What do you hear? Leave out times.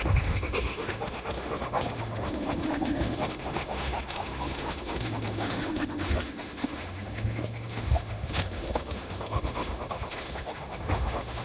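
Rottweilers panting close by while walking, with soft irregular steps on grass.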